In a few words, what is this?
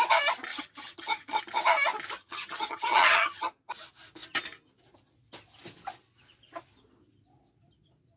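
rooster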